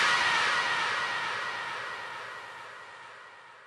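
The closing tail of a house dance remix: the kick drum has stopped and a noisy, swirling wash of sound with sweeping tones is left ringing out, fading away steadily over about four seconds.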